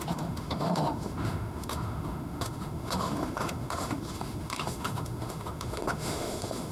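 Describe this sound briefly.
Lutino budgerigar moving about the paper-lined cage floor: scattered small clicks and taps of its beak and feet on the paper.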